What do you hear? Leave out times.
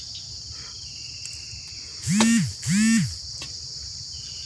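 A steady, high insect drone of crickets or cicadas.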